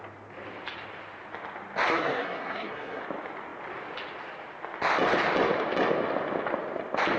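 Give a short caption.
Heavy gunfire.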